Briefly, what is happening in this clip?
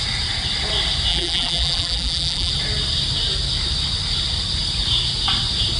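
Steady high-pitched insect chorus.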